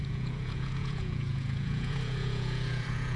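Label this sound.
UTV engine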